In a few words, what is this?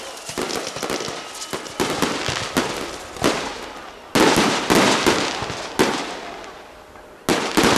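bangs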